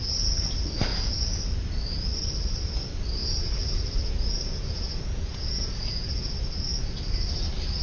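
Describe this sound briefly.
Insects buzzing in the surrounding scrub.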